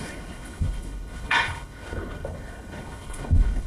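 Handling noises: a few scattered knocks and clicks, with a low thump about a second in and another cluster of knocks near the end.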